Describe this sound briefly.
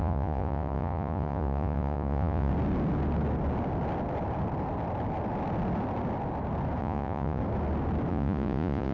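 Steady wind rush over the microphone mixed with the Royal Enfield Continental GT 535's single-cylinder engine running at high speed.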